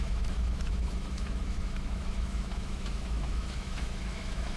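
Car driving slowly over a broken, rough road: a steady low rumble of engine and tyres with scattered small knocks from the bumps.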